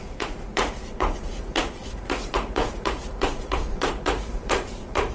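Chalk tapping and scratching on a chalkboard as an equation is written: an irregular run of sharp clicks, about four or five a second.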